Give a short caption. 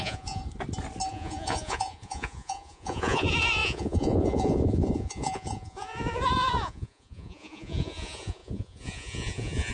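Goats bleating in a pen.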